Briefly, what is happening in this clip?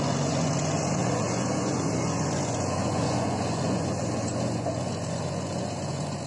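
Sonalika tractor's diesel engine running steadily with a loaded soil trolley hitched behind, its note wavering a little.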